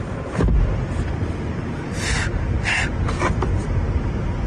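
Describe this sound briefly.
Clicks and knocks of an SUV's cabin trim being handled: the sun visor and its vanity-mirror cover snapping, a low thump and a few soft rubs against the headliner.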